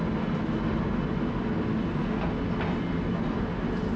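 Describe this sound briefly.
Indian Railways electric locomotive hauling a passenger train slowly past on the adjacent track.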